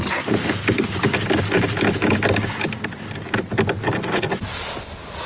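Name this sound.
hand tool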